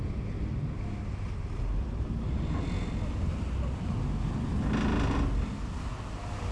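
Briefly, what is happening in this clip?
Ferry running with a steady low engine rumble under the rush of water and wind buffeting the microphone.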